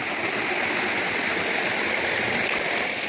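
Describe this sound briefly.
Shallow rocky stream rushing over boulders in a steady hiss of white water.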